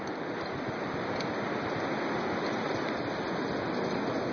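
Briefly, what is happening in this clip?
Steady rushing noise of ocean surf.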